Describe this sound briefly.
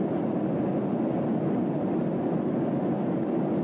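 Steady low roar inside the cabin of a Boeing 737-300 in cruise flight.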